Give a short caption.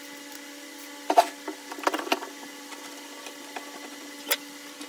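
Irregular clicks and light knocks of wood and hand tools being handled.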